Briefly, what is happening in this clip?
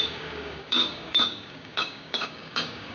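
Metal spatula clanking and scraping against a steel wok while stirring vegetables.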